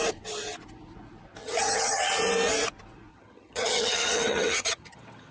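Cordless drill with a 3 mm bit and countersink bit drilling and countersinking screw holes in a fiberglass shelf. The motor runs in short bursts: one stops just after the start, then a brief blip, then two runs of about a second each with pauses between.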